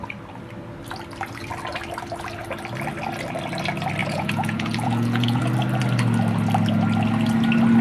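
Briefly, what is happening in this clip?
Water splashing and dribbling in a plastic hydro-dip tub as the painted buffer tube is worked in it.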